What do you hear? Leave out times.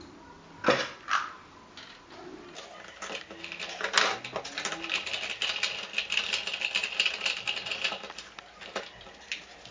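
Bolts being driven by hand screwdriver through a steel Kessebohmer lift-mechanism bracket into the back of a TV, heard as several spells of rapid metallic clicking and scraping.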